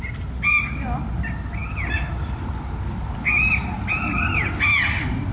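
Animal calls: about half a dozen short, harsh, cawing calls, some in quick pairs, the loudest near the end, over a low background hum.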